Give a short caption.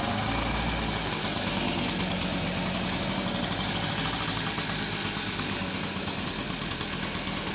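Piaggio Ape 50's small two-stroke single-cylinder engine running steadily just after a clean start.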